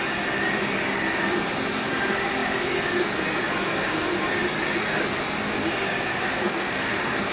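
A steady rushing noise with a faint hum under it.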